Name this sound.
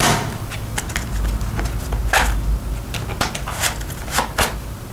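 packaging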